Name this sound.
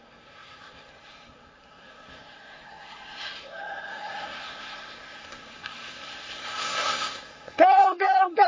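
crowd cheering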